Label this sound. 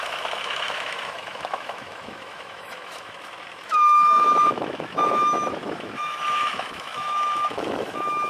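backup alarm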